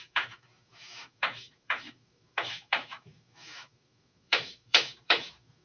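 Chalk tapping and scratching on a blackboard during writing: a string of short sharp ticks with a few brief scratchy strokes between them. The loudest are three quick taps about four and a half seconds in.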